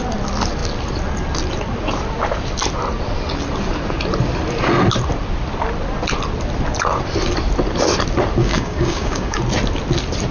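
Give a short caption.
Chewing and mouth sounds of a person eating rice and fried pork by hand, with scattered short clicks.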